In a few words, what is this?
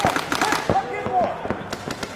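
paintball marker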